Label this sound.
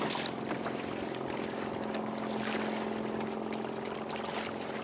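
motorboat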